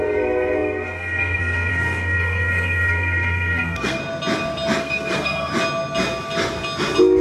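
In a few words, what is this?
train whistle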